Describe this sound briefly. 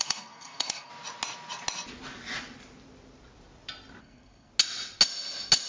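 Hand hammer forging a red-hot leaf-spring steel knife blade on an anvil: four rapid bursts of ringing blows.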